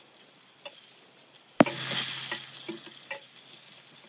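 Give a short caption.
Chicken pieces deep-frying in oil in a stainless steel pot, sizzling, while a metal slotted spoon stirs and turns them with small clinks against the pot.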